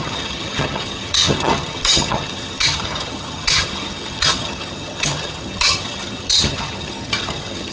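Wire potato masher pressing corned beef hash into diced potatoes in a nonstick pot, its metal head clacking against the pan bottom about every three-quarters of a second. A faint sizzle of the hash cooking on low heat runs underneath.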